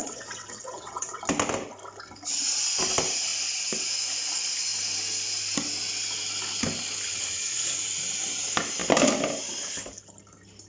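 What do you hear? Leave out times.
Kitchen tap running into a stainless steel sink, with water splashing through soaked rice vermicelli in a metal colander and several sharp knocks of metal on metal.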